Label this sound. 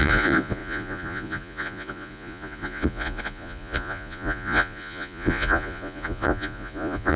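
camera handling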